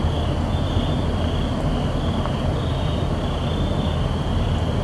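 Chorus of night insects trilling steadily in regular pulses, a little more than one a second.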